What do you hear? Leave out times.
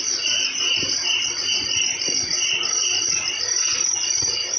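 Crickets chirping, faint: several insects at different pitches, each keeping an even, pulsing rhythm without a break.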